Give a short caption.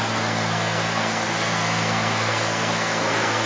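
Cabin noise of a Cessna 310Q in flight: the steady drone of its two piston engines and propellers over a constant hiss of airflow.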